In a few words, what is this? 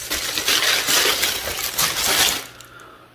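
tissue paper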